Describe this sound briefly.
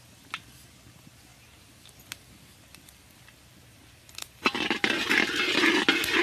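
Mustard seeds in hot sesame oil in an iron kadai.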